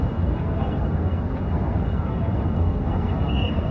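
Outdoor ambience at a playing field: a steady low rumble, with faint scattered chirps and one short high tone about three and a half seconds in.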